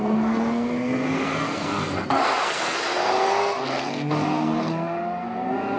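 Supercar engines accelerating hard up the street, pitch climbing in each gear and dropping back at the upshifts, with more than one car heard at once. Two sharp cracks cut in, about two and four seconds in.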